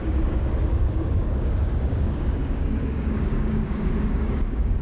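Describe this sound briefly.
Wind buffeting the microphone: a loud, steady low rumble that flutters constantly.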